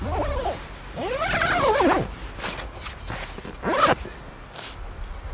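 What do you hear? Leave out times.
Black cockatoos calling: three harsh, wailing calls that rise and fall in pitch.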